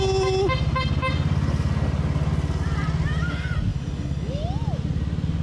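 A small utility vehicle's horn gives one long honk and then three quick short toots, over the steady, pulsing run of its engine. Faint voices follow.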